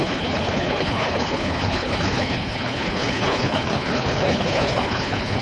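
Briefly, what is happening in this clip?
A diesel-hauled freight train passing.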